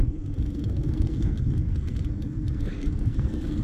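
Low, steady rumbling noise of wind and water buffeting the microphone of a kayak-mounted action camera.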